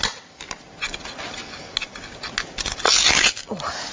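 A stiff, dry paintbrush scratching over a stencil in short strokes, with a few light clicks and a louder scrape about three seconds in. The bristles are crunchy, stiffened with old paint or glue.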